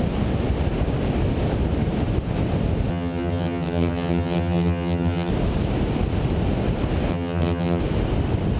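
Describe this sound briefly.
Loud steady wind rush on the microphone of a camera riding on a moving motorcycle, the rider's own speed causing it.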